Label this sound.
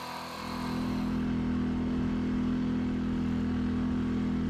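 outboard motor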